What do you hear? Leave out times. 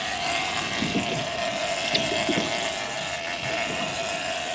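Motorboat engine running steadily, with wind on the microphone and waves slapping the hull now and then.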